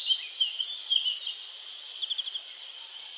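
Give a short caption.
Birds chirping.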